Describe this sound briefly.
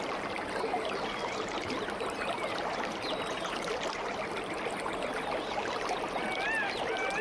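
Small cascading waterfall spilling over rock ledges into a pool: a steady rush and splash of running water.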